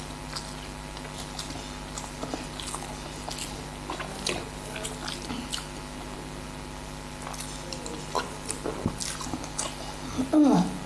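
People chewing fried samosas with their mouths close to the microphone: soft, scattered chewing clicks and smacks. A brief, louder sound that falls in pitch comes near the end.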